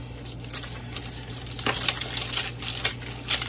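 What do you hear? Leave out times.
Aluminium foil crinkling and rustling in irregular bursts as hands rub seasoning into raw chicken breasts on a foil-lined baking pan, over a steady low hum.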